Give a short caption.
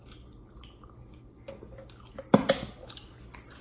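Close-miked mouth sounds of a person chewing and swallowing a soft tuna sandwich, small wet clicks scattered throughout.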